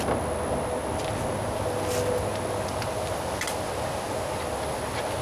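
A few light clicks and taps from the headlight retaining clips and housing being handled and swapped, the sharpest a little past the middle, over a steady low background hum.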